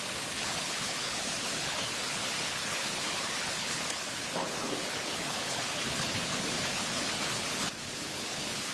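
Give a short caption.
Flash-flood torrent of muddy water carrying debris, a loud, steady rush of water.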